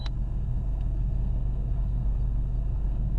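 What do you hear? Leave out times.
Steady low rumble of a car engine idling at a standstill, heard inside the cabin.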